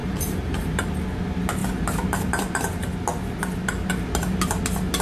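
A metal spoon scraping and clinking against a stainless steel mixing bowl as thick chickpea spread is scraped out into a small ceramic bowl: many quick, irregular clinks, coming thicker from about two seconds in.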